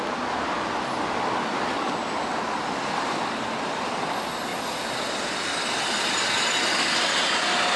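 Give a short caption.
Road traffic noise.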